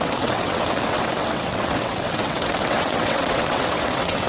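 Heavy rain falling steadily, a dense patter of many small drop ticks on an angler's umbrella overhead.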